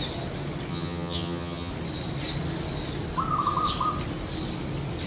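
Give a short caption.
Zebra dove (perkutut) cooing: two bouts of quick, evenly repeated staccato notes.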